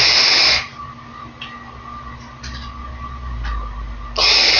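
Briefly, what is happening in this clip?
A person's breath while vaping an e-cigarette.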